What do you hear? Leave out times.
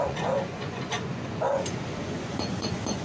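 Light hammer taps and metallic clinks from a thin steel ABS sensor disc being straightened on a flat metal block, and the disc clicking against a glass plate as it is checked for flatness. The disc is bent, which keeps the ABS warning light on. The taps come in short irregular clusters throughout.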